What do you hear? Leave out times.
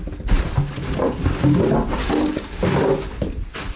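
Polystyrene packing blocks and cardboard being handled and pulled about.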